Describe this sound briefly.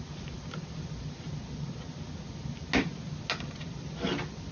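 Plastic retaining clips on the edge of an HP ElitePad 900 tablet popping loose as the front panel is pried off by hand.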